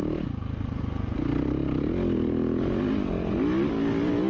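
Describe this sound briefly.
2020 Yamaha YZ450FX dirt bike's 450cc single-cylinder four-stroke engine running hard on a trail ride, its note holding steady at times and rising and falling again and again as the throttle is worked.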